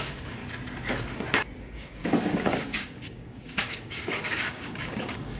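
A small cardboard box being opened by hand and its packaging handled: a series of scattered rustles, scrapes and light knocks of cardboard and plastic wrap.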